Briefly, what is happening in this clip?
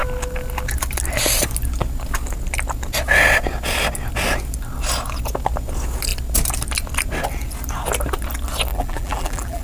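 Close-miked mouth sounds of a person eating biryani rice and curried chicken by hand: wet chewing, biting and lip-smacking with many quick sharp clicks, over a steady low hum.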